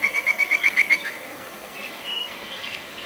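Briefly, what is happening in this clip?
Outdoor nature ambience: birds calling.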